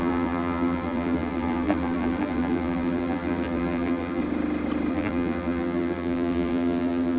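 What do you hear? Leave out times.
Steady engine and road noise inside a car cruising at an even speed, a constant low drone with a steady hum and a few faint ticks.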